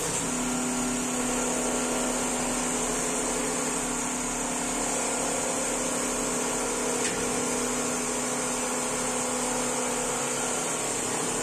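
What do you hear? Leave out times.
Richpeace single-head computerized quilting machines running: a steady mechanical whirr from the stitching heads and carriage drives.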